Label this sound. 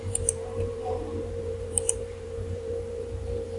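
background tone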